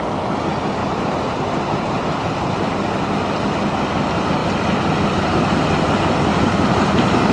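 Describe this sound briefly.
Steam launch passing on a lake.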